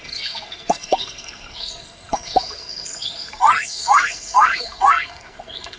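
Nature ambience of birds chirping and whistling, with water drops plopping twice in quick pairs. In the second half come four loud rising whistled calls, about two a second.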